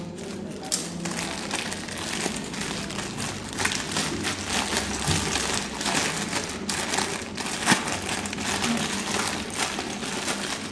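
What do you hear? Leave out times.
Clear plastic bag crinkling and crackling in an irregular run as hands unwrap a small metal tripod stand from it.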